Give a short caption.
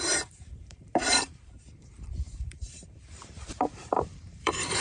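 Chef's knife chopping vegetables on a wooden cutting board.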